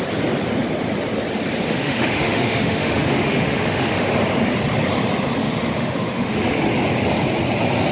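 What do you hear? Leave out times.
Small sea waves breaking and washing up the beach below, a steady surf, mixed with wind on the microphone.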